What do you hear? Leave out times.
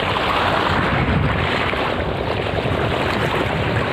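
Steady rush of wind on the microphone mixed with choppy sea water lapping close by, rising and falling gently with no single event standing out.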